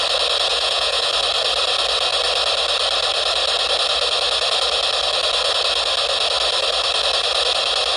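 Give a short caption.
SB-7 spirit box sweeping through radio stations, giving out a loud, steady hiss of radio static with no clear voice in it.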